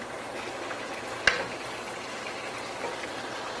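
Pots cooking on a stove: a steady bubbling, sizzling hiss from a pot of water at the boil and a simmering chicken curry, with one sharp click about a third of the way in.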